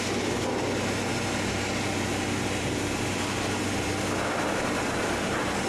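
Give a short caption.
Steady hiss and hum of running food-processing machinery, with a few faint knocks.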